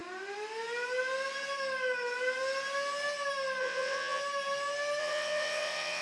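Sireno UA electric siren running on 24 volts, winding up: its tone climbs steeply at first, then settles into a steady wail that wavers slightly and keeps creeping higher in pitch. Heard from about 85 feet away.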